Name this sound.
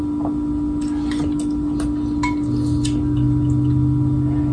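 spoon on bowl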